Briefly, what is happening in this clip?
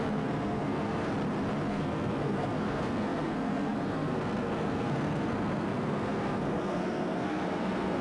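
Propane gas burners firing with a loud, steady rush, carrying a few faint steady hum tones.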